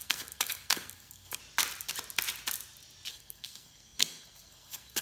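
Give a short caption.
Tarot cards being shuffled by hand.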